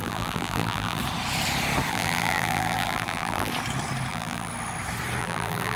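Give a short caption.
Motor vehicles at an outdoor car lot: a steady low engine hum.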